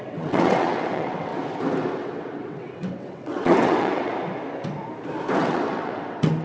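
Squash rally: the ball cracking off rackets and the court walls, four loud strikes and a few lighter ones spaced one to three seconds apart, each ringing on in the echoing court.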